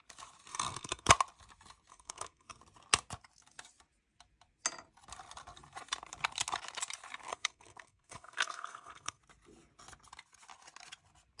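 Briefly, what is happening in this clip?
Handling of a small plastic toy gumball machine: plastic crinkling and tearing in irregular stretches.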